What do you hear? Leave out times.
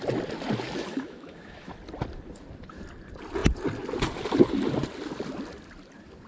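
Water splashing and sloshing in several separate bursts as a hooked musky is brought in and handled in the shallows at the bank's edge.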